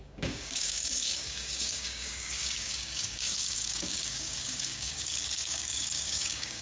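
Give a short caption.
Kitchen tap water running and splashing into a white cast iron sink basin as it is rinsed.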